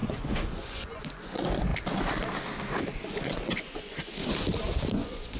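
Cardboard box being opened by hand: flaps folded back and the packing inside rustling, with several light knocks and taps.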